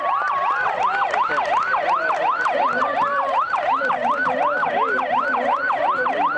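A siren yelping without a break, its pitch sweeping up and snapping back about three times a second.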